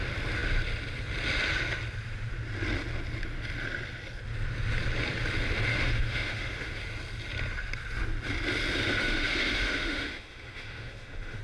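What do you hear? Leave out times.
Wind rushing over the camera's microphone while sliding down an icy, hard-packed ski trail, with the edges scraping on the ice.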